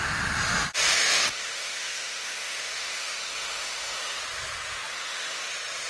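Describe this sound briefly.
Steady hiss.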